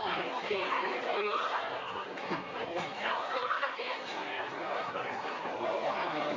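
Many voices of a ringside crowd in a hall, shouting and talking over one another without a break, with a few short sharp knocks among them.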